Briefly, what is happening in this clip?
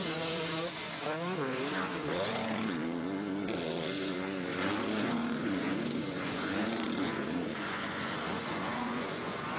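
Motocross motorcycle engines racing, their pitch rising and falling over and over as the throttle opens and closes.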